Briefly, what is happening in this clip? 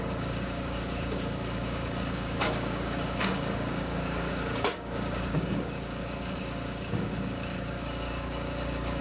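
DR K28 Pro kinetic log splitter's small gas engine running steadily as hardwood rounds are split, with a handful of sharp knocks and cracks as the splitter fires and the wood gives way.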